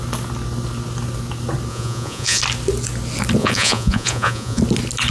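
Close-miked drinking from a can: after a quiet start, a run of gulps, swallows and wet mouth clicks comes in over the second half. A steady low hum lies underneath.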